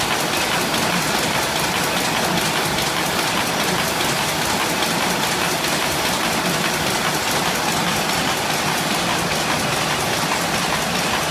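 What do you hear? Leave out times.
Envelope gluing machine running steadily, a dense continuous mechanical running noise from its feed and conveyor.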